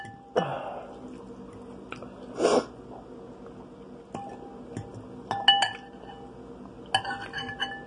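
Utensil clinking against a clear glass bowl of ramen noodles several times as noodles are lifted out, each clink ringing briefly like glass; the loudest clink comes about five and a half seconds in, with a quick run of clinks near the end. A short noisy burst about two and a half seconds in.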